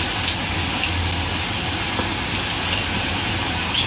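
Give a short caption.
Rice-flour-battered potato and pointed gourd fingers deep-frying in a kadai of hot oil: a steady sizzle with small crackles and a few sharp clinks of a perforated spoon against the pan.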